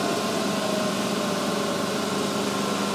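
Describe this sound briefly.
Off-road vehicle's engine running, its pitch rising and falling with the throttle.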